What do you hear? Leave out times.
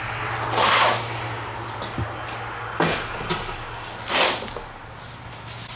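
Scattered clicks, knocks and footsteps on a concrete shop floor, with three short squeaks standing out.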